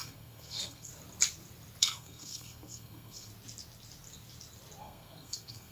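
Hand-eating sounds: faint wet clicks and smacks from chewing and from fingers squishing rice and dal on a plate, spaced irregularly. A louder, longer rush comes near the end as a handful goes to the mouth. A faint steady hum lies underneath.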